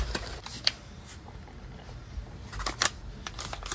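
Handling of a white plastic packaging bag: a few light clicks and rustles as it is picked up and moved on a tabletop, with a small cluster of taps about three seconds in.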